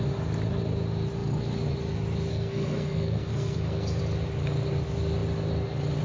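Ginger kitten purring steadily and close up while being stroked, with a short rustle near the end.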